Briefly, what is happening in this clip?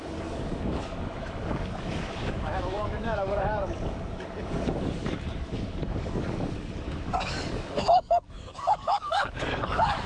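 Wind buffeting the microphone over the sound of the sea and boat on choppy water.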